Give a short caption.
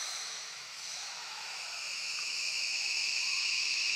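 Subway train pulling out of a station.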